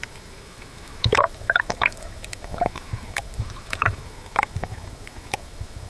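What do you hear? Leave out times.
Underwater sound picked up through a GoPro's waterproof housing.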